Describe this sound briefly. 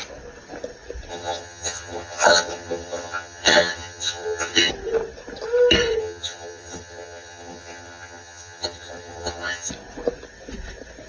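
Eating utensils clinking and scraping on a plate during a meal, with scattered light clicks and three sharper clinks.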